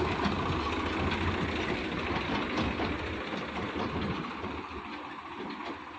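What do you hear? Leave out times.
A tractor's diesel engine running as it tows a concrete mixer trailer.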